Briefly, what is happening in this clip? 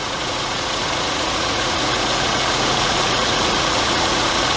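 The 1.8-litre turbo four-cylinder engine of a 2004 Volkswagen Passat idling with the A/C compressor engaged, a steady running sound with a broad hiss.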